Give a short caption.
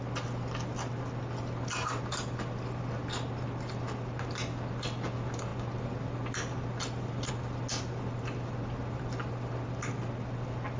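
Close-miked eating of homemade hard-shell beef and steak tacos: scattered sharp crunches as the shells are bitten and broken, with wet chewing between them.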